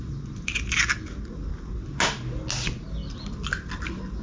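Eggshell tapped twice against a metal spoon to crack it: two sharp clicks about half a second apart, with softer shell crackling and scraping around them as the egg is broken open.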